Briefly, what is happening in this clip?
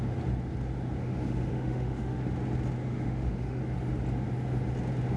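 Mercedes-Benz O-500RSD coach's diesel engine running steadily under way, a constant low hum mixed with tyre and road noise, heard from inside the upper-deck cabin of the double-decker.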